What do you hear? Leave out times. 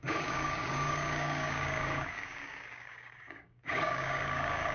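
Reciprocating saw cutting into the metal bushing shell pressed into a truck's A-arm, scoring it deeply but not all the way through. It runs in bursts.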